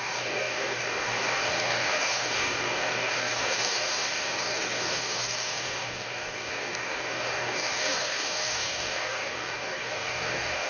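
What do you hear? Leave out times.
Dyson Ball Multifloor vacuum running steadily through its hose-tool nozzle, which is rubbed over carpet and sucks up spilled rice. The steady motor whine is joined several times by louder stretches of hiss as the nozzle pulls in the debris.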